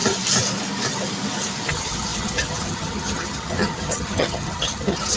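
Eggs frying faintly in a nonstick skillet, with a spatula scraping and tapping against the pan a few times. A low thump comes about four seconds in.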